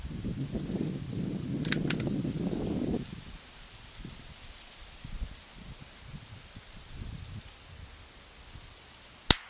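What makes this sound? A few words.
rifle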